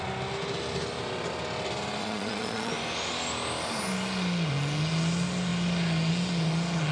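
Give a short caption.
Allis-Chalmers D21 light pro stock pulling tractor's turbocharged diesel engine pulling the sled.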